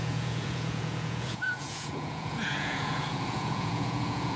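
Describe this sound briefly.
Fire trucks' diesel engines running with a steady low hum, over a haze of street noise.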